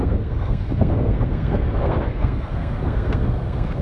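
Steady wind buffeting the microphone on the deck of a sailing yacht under way, with water washing along the hull beneath it.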